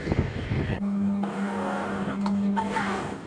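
Road noise from inside a moving vehicle, then after about a second a sudden change to an electric shoe-polishing machine. Its motor hums steadily, and the rotating brushes scrub a shoe in two bursts.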